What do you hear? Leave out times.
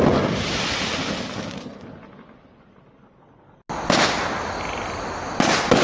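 Consumer 1.3G firework barrage cakes firing. The last shots of one cake end in a bang and a fading hiss.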